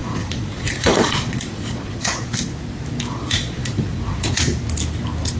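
Scattered faint metal clicks and taps of a key being worked in and out of a brass pin-tumbler lock cylinder.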